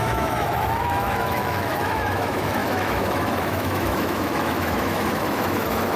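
Helicopter flying low overhead, its rotor and engine making a steady noise.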